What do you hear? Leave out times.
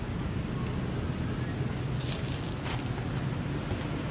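Outdoor ambience: a steady, high-pitched insect tone over a low rumble.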